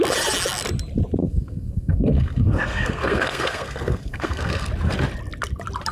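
Water splashing and sloshing in irregular bursts around a canoe while a hooked fish is fought near the surface, with knocks from handling the rod and boat.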